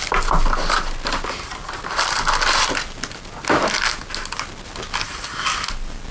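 Plastic wrap and foil card packs crinkling and rustling as a hobby box of trading cards is opened and its stack of foil packs pulled out and laid on a table, with a sharp tap about three and a half seconds in.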